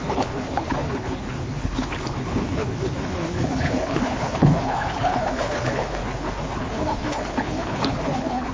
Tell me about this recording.
Paddeling with a canoo in Hamburg